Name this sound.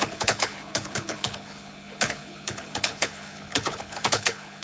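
typewriter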